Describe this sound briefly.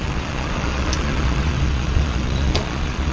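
Steady city street traffic noise with a vehicle engine running.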